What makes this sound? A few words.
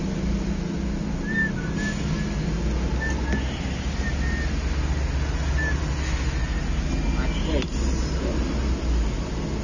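vehicle interior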